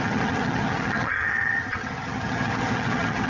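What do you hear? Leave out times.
Fire engine's diesel engine idling steadily.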